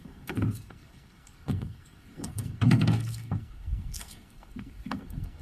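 Scattered knocks, bumps and rustles from an angler handling rod and fly line in a small open boat, with one heavier bump about two and a half seconds in.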